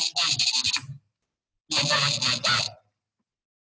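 Unclear voice sounds over a video-call connection, in two choppy bursts that cut off sharply to dead silence, about a second in and again shortly before the end.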